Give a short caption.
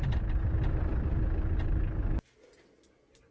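Land Rover Defender driving on a dirt track: a loud, steady low rumble of engine and road noise, picked up from outside on the bonnet.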